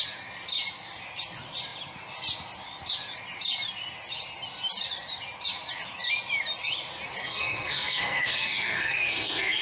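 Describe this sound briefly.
Songbirds singing.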